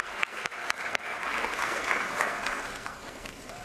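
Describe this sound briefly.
Theatre audience applauding, with shrill cheers and screams rising above the clapping.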